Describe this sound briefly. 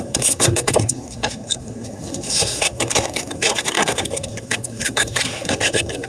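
Rapid, irregular scraping and rasping as caked wet, moldy grass is scraped and pulled off the underside of a mower deck. The gunk clogs the deck and spoils the blades' suction.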